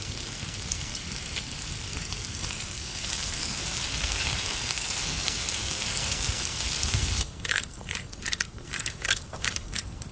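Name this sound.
camp stove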